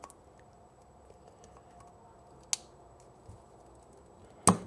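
Snap ring pliers clicking against the metal of a motorcycle brake master cylinder while feeling for the snap ring's ends in the bore. A few sharp separate clicks, the loudest near the end.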